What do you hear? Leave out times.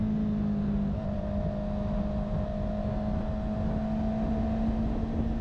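Honda CB650R's inline-four engine, breathing through an Akrapovič titanium full-system exhaust with its dB killer removed, running at steady highway speed, with wind rushing over the microphone.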